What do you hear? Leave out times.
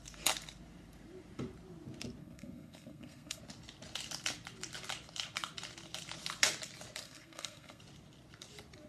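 Foil Pokémon booster-pack wrappers being torn open and crinkled by hand: an irregular run of sharp crackles.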